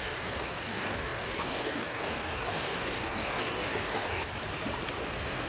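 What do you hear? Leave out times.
Steady high-pitched insect chorus drone over a soft even hiss.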